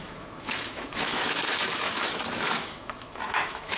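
Plastic pouch of chestnuts crinkling as gloved hands squeeze the chestnuts out of it, in irregular rustling bursts with a few sharper crackles near the end.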